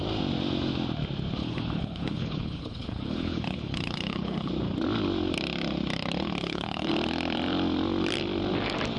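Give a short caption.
Dirt bike engine revving hard and easing off again and again as the bike is ridden around a motocross track, heard close up from the rider's helmet. Scattered knocks and clatter from the bike over bumps.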